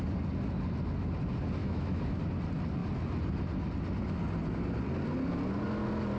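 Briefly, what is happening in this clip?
Dirt late model race cars' V8 engines running as a pack.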